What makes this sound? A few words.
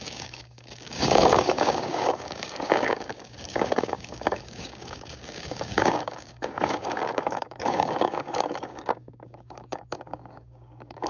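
slate pencil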